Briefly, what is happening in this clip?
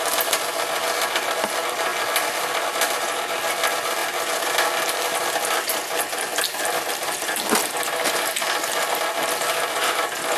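Kitchen faucet running a thin stream of water into a stainless-steel sink: a steady splashing hiss, with a few sharp clicks.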